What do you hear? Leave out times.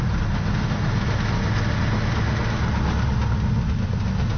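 A car's engine and road noise heard from inside the cabin while driving at speed on a race track: a loud, steady low-pitched running sound with no clear revving.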